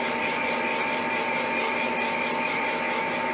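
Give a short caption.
Milling machine running with a boring head in the spindle, taking a light boring cut in a large hole in a steel vise base: a steady machine whine under the cutting.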